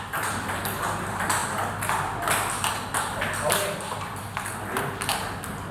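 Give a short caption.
Table tennis balls clicking in quick succession in a multiball drill. The balls are fed, bounce on the table and are struck back with reverse penhold backhand strokes, making a steady run of sharp ball-on-table and ball-on-paddle clicks.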